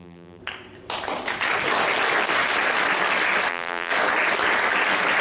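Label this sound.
audience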